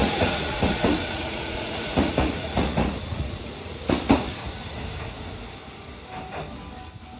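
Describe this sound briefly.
Kintetsu 80000 series Hinotori limited express pulling out past the platform.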